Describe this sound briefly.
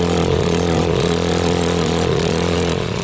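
Small single-cylinder commuter motorcycle engine running with water in its crankcase in place of engine oil.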